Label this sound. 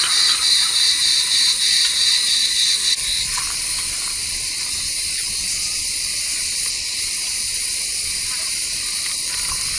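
cicadas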